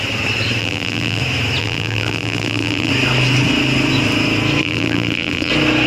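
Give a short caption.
Steady outdoor insect chorus, a continuous high-pitched buzz.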